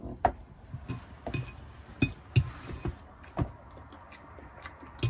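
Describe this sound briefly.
Cutlery clinking and tapping lightly against a plate: a dozen or so faint, irregular clicks as food is picked up and eaten.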